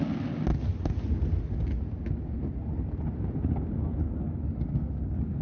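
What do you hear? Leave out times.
Aerial fireworks display: a continuous run of shell bursts and bangs over a steady low rumble.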